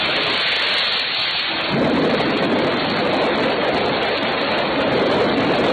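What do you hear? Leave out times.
Cars racing flat out on a road, heard as a loud, distorted roar of engine and rushing air on a phone microphone.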